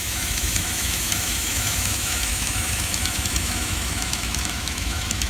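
N scale model freight train running along the track: a steady hiss and rumble, with light clicking of the wheels over the rails from a little past the middle.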